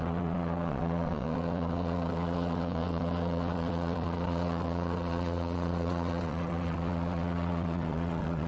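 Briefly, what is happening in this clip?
Helicopter hovering overhead, heard from a line hanging beneath it.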